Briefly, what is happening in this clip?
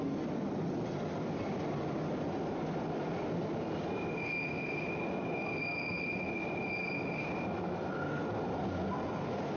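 London Underground Bakerloo line 1972 Stock train moving along the track, a loud steady rumble of wheels on rail.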